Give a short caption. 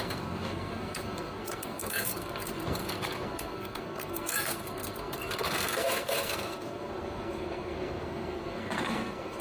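Coins being dropped one at a time into a vending machine's coin slot, each landing with a sharp click or clink in the coin mechanism.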